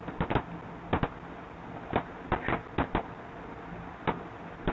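About a dozen light, irregular clicks over near silence: a stylus tapping and ticking on a writing tablet while handwriting.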